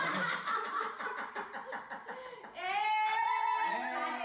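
Several adults laughing loudly together in rapid bursts, turning about three seconds in to one long high-pitched laugh.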